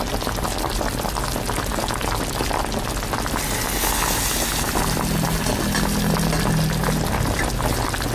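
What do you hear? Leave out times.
Water boiling hard in a stainless steel pot with a glass lid.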